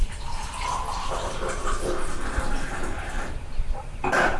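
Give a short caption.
Hot drink poured from a small saucepan into a mug, the stream rising slightly in pitch as the mug fills, with a few sharp knocks and clinks of the pan, mug and spoon on the table.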